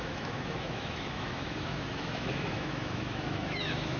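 Steady outdoor background noise, with one short, high call that slides downward near the end.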